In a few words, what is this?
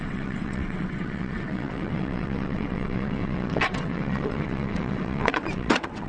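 chain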